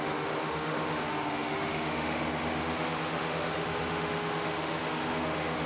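Paramotor engine and propeller running steadily under power in flight, an even, unchanging drone as the pilot begins his climb.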